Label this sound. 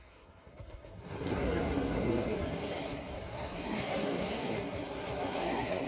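train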